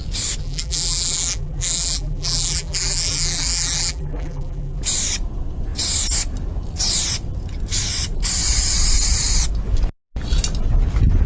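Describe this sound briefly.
Aerosol spray-paint can hissing in a rapid series of short sprays with a few longer ones, laying down a graffiti tag on a wall.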